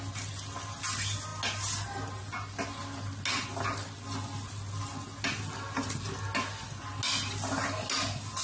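Wooden spatula stirring minced chicken and diced carrots in a stainless steel pot, scraping and now and then knocking sharply against the pot, over a light sizzle of the food frying.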